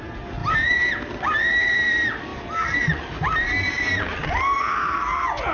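A young woman screaming in terror in a horror film's soundtrack: about five long, high-pitched screams one after another, the last one lower and the longest.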